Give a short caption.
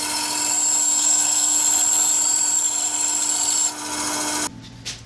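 Bandsaw running and cutting through a 2x4 block, a loud steady sound with a high whine.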